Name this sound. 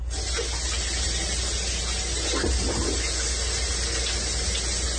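faucet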